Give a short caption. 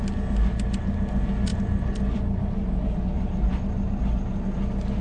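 Steady mechanical motor hum over a low rumble.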